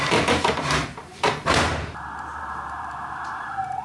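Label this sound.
siren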